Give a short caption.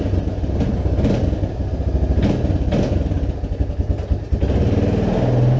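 Honda FourTrax ATV engine running under way.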